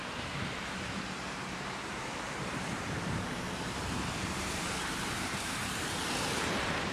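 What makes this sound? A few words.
car tyres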